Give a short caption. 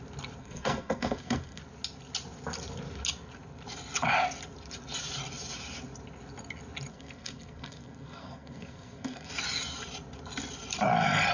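Close-up eating sounds: chewing spicy braised chicken stew, with a spoon clicking and scraping against bowls.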